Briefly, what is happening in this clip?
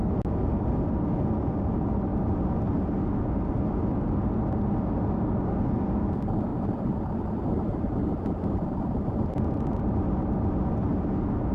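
Steady road and engine noise of a car driving on a highway, heard from inside the vehicle.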